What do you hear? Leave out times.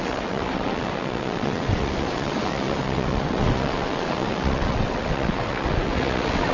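Whitewater rapids rushing loudly and steadily around a raft, with wind buffeting the microphone in low thumps.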